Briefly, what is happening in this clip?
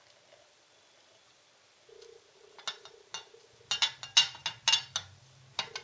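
Silicone spatula scraping corn flour out of a ceramic bowl into a glass jug of milk, the bowl and spatula clinking and knocking against the jug's rim.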